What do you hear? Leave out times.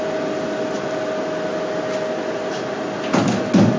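CNC milling machine running.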